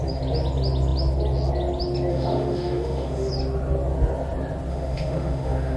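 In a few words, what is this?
songbird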